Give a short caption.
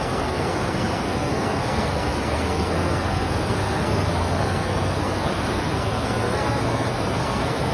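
A river in flood after heavy rain, overflowing its banks and pouring over rapids: a steady, loud rush of water.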